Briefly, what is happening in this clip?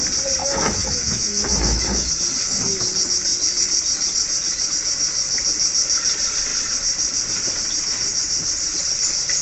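Dense insect chorus.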